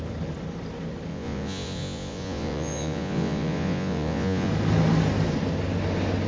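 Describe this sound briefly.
Mercedes-Benz O405GN articulated city bus running.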